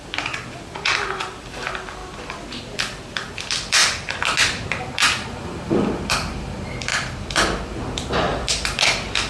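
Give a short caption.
Kinder Joy toy wrapper being handled and pulled open by hand: an irregular run of sharp crinkles and crackles.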